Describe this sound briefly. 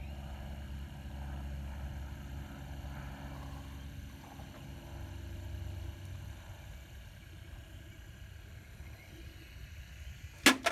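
Radio-controlled Cat excavator's drive running with a steady low hum as it swings and works its bucket. Sharp clatters of dirt and stones drop into the model Cat 785D haul truck's dump body.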